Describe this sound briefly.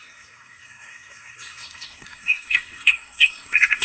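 Small birds singing and calling, with short trills of rapid repeated notes.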